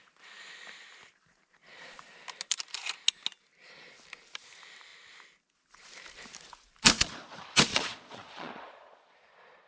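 Two shotgun shots in quick succession, less than a second apart, the second ringing out for about a second. Earlier comes a quick run of sharp clicks and crackles.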